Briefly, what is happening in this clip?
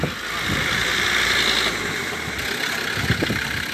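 Land Rover Discovery II's engine running at low revs, heard from outside the vehicle.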